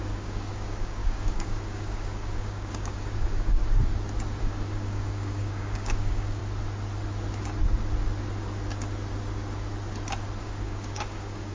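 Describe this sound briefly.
Irregular, sparse clicks of a computer mouse while drawing in CAD software, over a steady low hum, with a few dull low thumps.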